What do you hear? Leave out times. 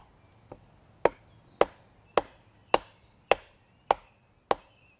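Batoning: a wooden baton knocks sharply on the spine of a small full-tang carbon-steel bushcraft knife, driving the blade lengthwise into a dry oak log.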